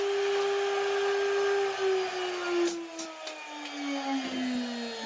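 CNC router spindle motor running at speed with a steady high whine, then switched off about two seconds in and spinning down, its pitch falling steadily. A few sharp clicks about three seconds in.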